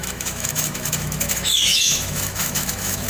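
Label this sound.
rooster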